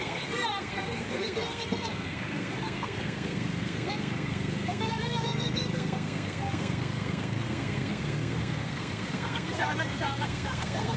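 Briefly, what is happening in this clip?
Street traffic and vehicle engines running steadily, with scattered voices of people talking over it.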